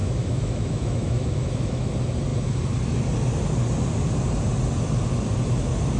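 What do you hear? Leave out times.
Light aircraft's propeller engine droning steadily, heard from inside the cabin in flight.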